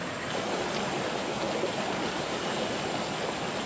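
Steady rushing of a flowing stream.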